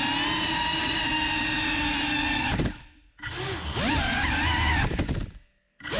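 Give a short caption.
GEPRC Cinelog 35 cinewhoop drone's brushless motors and ducted propellers whining, the pitch shifting as the throttle changes.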